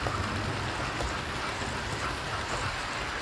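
Model trains running on the layout's track: a steady whirr and rumble of small electric motors and wheels on rails, with faint clicks, as a rake of coaches comes past close by near the end.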